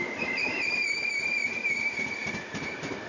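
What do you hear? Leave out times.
RegioJet passenger coaches rolling along the rails, with a steady rumble and clatter of wheels over the track.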